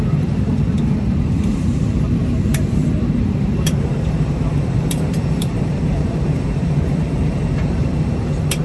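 Steady low rumble of an airliner cabin, the even roar of air and machinery, with a few light sharp clicks scattered through it.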